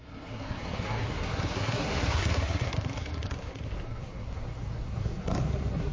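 A motorcycle engine running with a low rumble as the bike rides in. It cuts in suddenly just after the start and is loudest about two seconds in, with a brief knock near the end.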